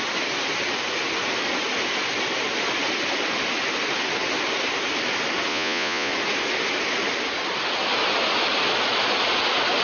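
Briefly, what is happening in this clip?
Krimml Waterfalls (Krimmler Ache) rushing steadily as a dense, unbroken roar of falling and churning glacial water.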